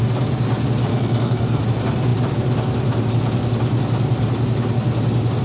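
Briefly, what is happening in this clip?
New Holland TX36 combine harvester running steadily under load while cutting grain, a constant engine drone with machinery noise, heard from the cab.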